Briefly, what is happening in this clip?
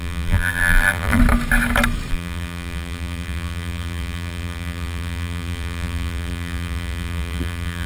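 Lifted 4x4 rock crawler's engine running at low revs as it crawls over rocks.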